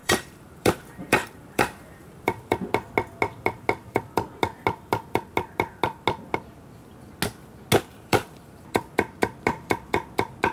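Cleaver chopping garlic on a wooden chopping board: a few heavy separate blows, then quick even chopping at about four strokes a second. Near the middle it stops briefly, then a few more heavy blows lead into quick chopping again.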